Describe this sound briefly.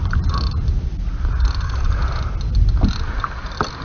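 Spinning fishing reel being cranked, its gears whirring and clicking in spurts, over a low wind rumble on the microphone.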